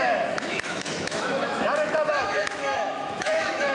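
Men's voices calling out in a large hall with an echo, broken by a few sharp slaps or knocks in the first second and a half and one more later.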